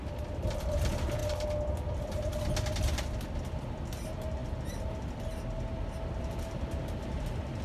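Inside a 2018 Blue Bird electric school bus under way: a steady low road rumble with a thin steady whine over it, and a burst of rattling and clattering about one second and again about three seconds in.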